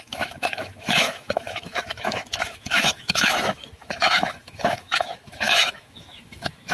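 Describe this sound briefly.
A steel spoon stirring thick idli batter mixed with chopped vegetables in a metal pot.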